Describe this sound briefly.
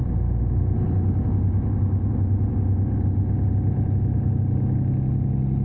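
A 2005 Mercedes-Benz O530Ü Citaro bus under way, heard from inside the cabin: its OM906hLA six-cylinder turbodiesel runs with the engine note rising and falling through the ZF automatic gearbox.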